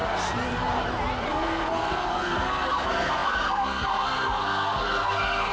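Emergency vehicle siren sounding a fast yelp, its pitch rising and falling about two to three times a second.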